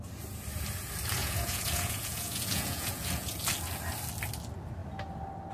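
Water running from a garden hose, a steady hiss that starts abruptly just after the start and is shut off almost four and a half seconds in.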